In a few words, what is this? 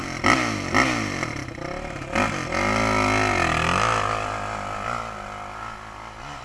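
dirt bike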